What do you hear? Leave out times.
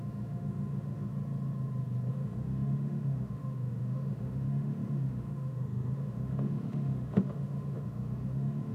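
Turbocharged Nissan Micra engine idling roughly, which is the fault the owner is showing.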